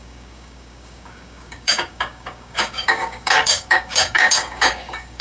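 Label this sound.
wrench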